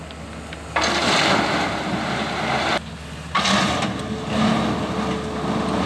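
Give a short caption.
LiuGong crawler excavator's diesel engine running steadily while its bucket dumps river gravel and stones onto a steel mesh screen, a long rattling rush of stones. Further loads pour and scrape in shorter bursts later on.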